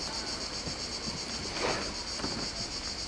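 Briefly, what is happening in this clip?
Cicadas buzzing in a steady, high, even drone, with a few faint knocks and a brief rustle.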